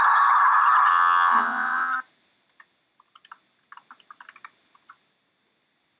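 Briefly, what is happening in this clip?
Grasshopper mouse howling.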